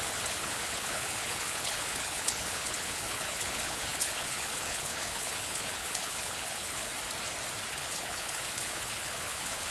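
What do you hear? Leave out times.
Steady rain falling, with many individual drops ticking through the constant hiss.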